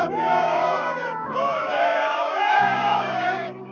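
A group of men shouting and chanting together in celebration, many voices at once, dying away near the end.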